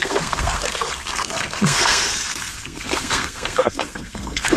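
Water splashing as a small European perch thrashes at the surface beside a kayak while it is netted, with a louder rush of splashing about two seconds in. Small knocks and clicks of gear against the kayak run through it.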